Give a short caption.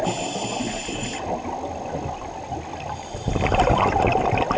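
Scuba diver breathing through an open-circuit regulator underwater.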